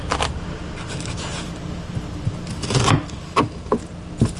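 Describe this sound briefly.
Dry papery skin of a yellow onion being peeled off by hand: irregular crackles and short tearing rustles.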